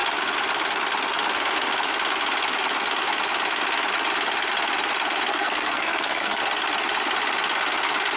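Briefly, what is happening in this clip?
Belarus 892 tractor's diesel engine running steadily at an unchanging speed, without revving.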